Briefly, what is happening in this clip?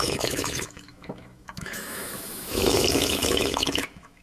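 A person drinking from a water fountain.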